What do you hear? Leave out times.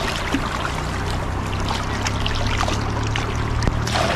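Shallow floodwater sloshing and splashing as a woven bamboo basket is dipped and swept through grassy water.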